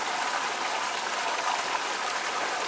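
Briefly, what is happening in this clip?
A small waterfall splashing steadily into a shallow creek pool. The sound is a light, even patter of falling water, with little low rumble.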